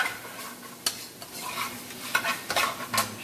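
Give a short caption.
A utensil stirring pork and pork stomach as they sizzle in a stainless steel pot: many irregular scrapes against the pot over a steady sizzle.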